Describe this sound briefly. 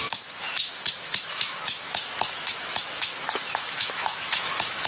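Pestle pounding chilies and garlic in a stone mortar.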